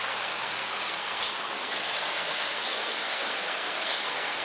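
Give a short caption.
Steady rush of running water, an even hiss with no breaks, with a few faint short high chirps now and then.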